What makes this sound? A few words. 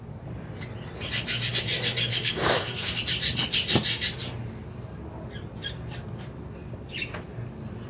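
bird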